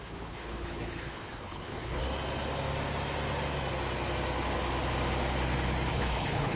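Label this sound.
truck engine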